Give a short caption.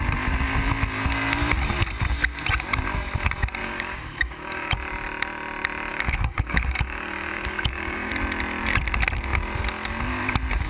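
ATV engine running under way on a dirt trail, its pitch rising and falling again and again as the throttle is opened and eased. A constant low rumble and dense rattling over the rough ground run underneath.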